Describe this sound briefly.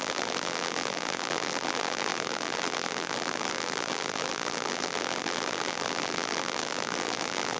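Steady rain falling on wet city pavement: an even, unbroken hiss.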